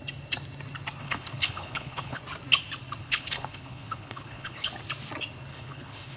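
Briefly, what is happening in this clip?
Newborn macaque suckling at its mother's nipple.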